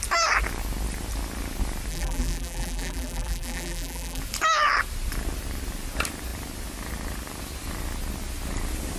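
A young kitten gives two short, high-pitched mews about four seconds apart, over a faint steady purr.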